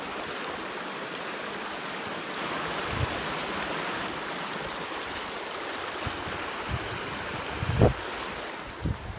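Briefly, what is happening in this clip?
A shallow rocky stream rushing steadily, with a few brief low thumps on the microphone.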